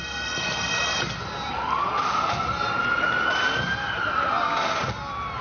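A siren wailing, its pitch climbing slowly for a couple of seconds, holding, then falling, with low thumps underneath; it opens with a steady held tone for about a second.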